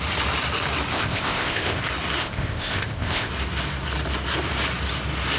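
Rustling of a hooded jacket and handling noise on the phone's microphone as a person shifts about, over a low steady hum.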